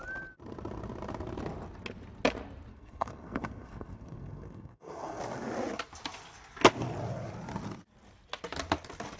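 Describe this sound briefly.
Skateboard wheels rolling over paving, cut by sharp clacks of the tail popping and the board landing, over several short takes.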